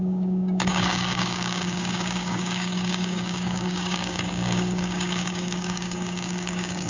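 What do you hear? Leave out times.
Stick-welding arc from a Lincoln AC-225 AC welder crackling steadily as a bead is run on the steel plow mounting bracket.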